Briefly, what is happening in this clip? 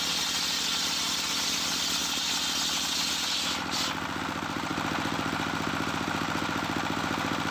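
A homemade belt-driven circular sawmill ripping a board of African wood (Maesopsis).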